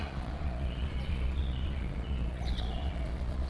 Ln., Lishui St., Da’an Dist., Taipei City - Temporary park
Bird calls, traffic sound, Temporary park, The building has been removed, Buyer is temporary park, The future will cover building